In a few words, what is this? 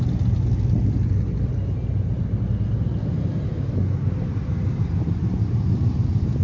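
car engine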